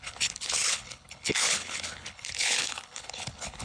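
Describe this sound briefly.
A folded white-paper card pack being torn open by hand.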